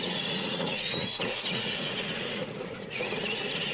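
High-pitched electric motor and gear whine from RC monster trucks racing on a dirt track, rising briefly in pitch about a second in and otherwise steady, over a rough running noise.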